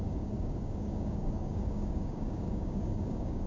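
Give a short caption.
Steady low rumble of a car driving along at moderate speed, mostly tyre and road noise with the engine underneath.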